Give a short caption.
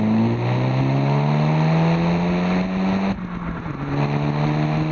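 Skoda Octavia RS 2.0 TSI turbo four-cylinder with a Supersprint catback exhaust (centre pipe, Y-pipe and twin mufflers), accelerating hard through the gears. The pitch climbs in each gear and drops at each upshift.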